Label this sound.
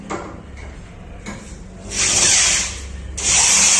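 drill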